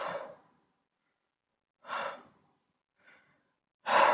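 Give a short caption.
A man sighing.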